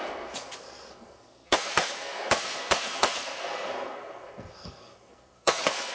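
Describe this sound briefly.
Gunshots fired in rapid strings of two or three, with an echoing wash between them.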